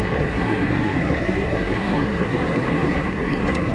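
Four-wheel-drive truck driving steadily on a snowy road, its engine and tyre noise heard from inside the cab.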